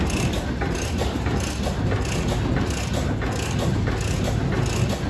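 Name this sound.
stationary engine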